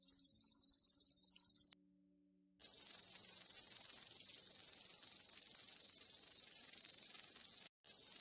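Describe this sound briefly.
High-pitched insect stridulation in the manner of crickets.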